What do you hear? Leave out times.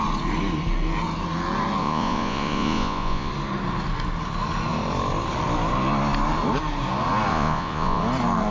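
Dirt bike engine revving hard, its pitch climbing and dropping again and again as the throttle is opened and closed through the gears.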